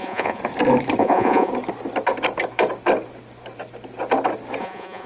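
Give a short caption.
Small clicks, knocks and scraping of plastic and metal parts as a dehumidifier's condensate level switch and its bracket are worked into place against the compressor mounting plate.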